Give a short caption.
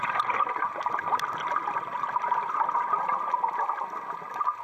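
Scuba diver breathing through a regulator underwater: a short hiss on each inhale and a gurgling rush of exhaled bubbles after it.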